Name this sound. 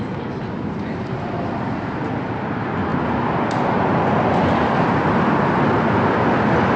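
road traffic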